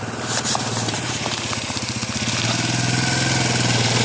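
Suzuki Ozark four-wheeler's single-cylinder engine running steadily at low speed as the ATV rides close by, getting louder from about halfway through.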